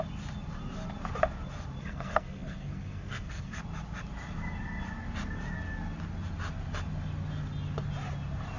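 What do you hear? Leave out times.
Knife scoring the thick rind of a pomelo while the fruit is turned in the hand: scattered small clicks and taps over a low, steady background, with faint animal calls.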